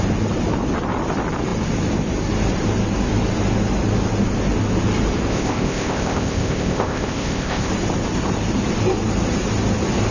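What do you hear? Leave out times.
Storm wind and heavy breaking seas washing over a vessel's deck, loud and unbroken, with wind buffeting the microphone. A steady low hum runs underneath.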